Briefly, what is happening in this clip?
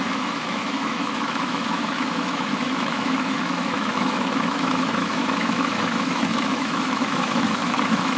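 Food processor motor running steadily under load, its metal S blade churning a stiff tofu and vital wheat gluten dough as it comes together into a ball.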